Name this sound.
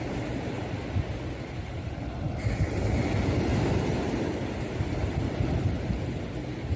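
ocean waves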